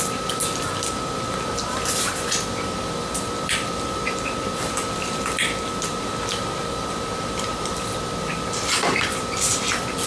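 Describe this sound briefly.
Eating sounds from a seafood boil of crab, shrimp, potatoes and corn: scattered sharp clicks and cracks of shells and utensils, with wet squishing and dripping. A faint steady tone hums underneath.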